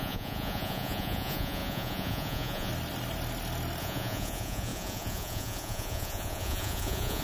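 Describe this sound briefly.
Tractor engine idling steadily, a deep even drone.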